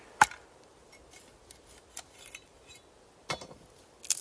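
A machete blade strikes through a thin stick of split wood with one sharp knock about half a second in. Near the end there is a duller knock and a quick run of light clinks as the machete is set down on the wooden bench.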